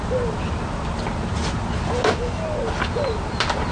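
Leather scabbard strap being pulled around a motorcycle fork and fastened by hand, with one sharp click about two seconds in and a few lighter clicks near the end.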